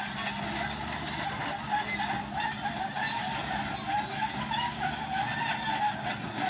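Caterpillar D6R crawler bulldozer working as it pushes a load of gravel with its blade: its diesel engine runs steadily under load, with a metallic squeal and clatter from the steel tracks.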